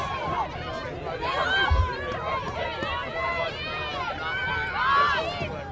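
Several voices shouting short calls at once across the field during live play, no clear words, over a steady low outdoor rumble.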